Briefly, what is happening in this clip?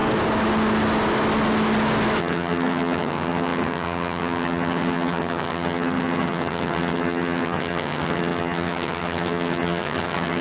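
5XZ-6 gravity separator running while it sorts palm kernels from palm shells on its deck: a loud, steady mechanical noise with a constant hum.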